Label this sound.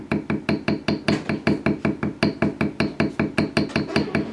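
leather stamping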